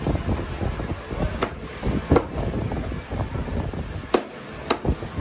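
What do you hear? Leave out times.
Meat cleaver chopping a raw chicken on a round wooden butcher's block: a string of sharp knocks, unevenly spaced, over a steady low background noise.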